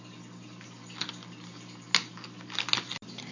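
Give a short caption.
Hard plastic Play-Doh molds clicking and knocking against each other and the table as they are handled.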